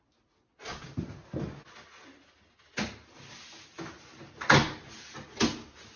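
Large cardboard sheets being handled and fitted onto pantry shelves: rustling and scraping that starts about half a second in, with sharp knocks or slaps of cardboard against the shelf, the loudest about four and a half seconds in.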